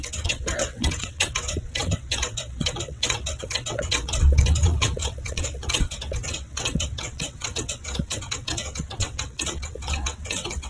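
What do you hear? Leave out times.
Several weight-driven Black Forest cuckoo clocks ticking together, their pendulum escapements beating out of step in a faint, dense patter of ticks.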